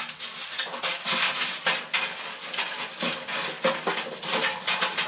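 Irregular knocking and clattering of wood against metal as a fire is laid in a small wood stove.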